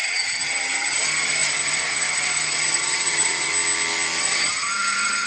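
RC plane's 1650 KV brushless electric motor spinning its propeller under throttle. It is a steady whine that steps up in pitch about a second in and again near the end, with a thin high whine above it.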